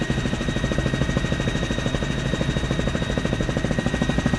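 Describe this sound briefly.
Bell helicopter in cruise flight, heard from inside the cabin: steady engine and rotor noise with a fast pulsing beat and a steady high whine.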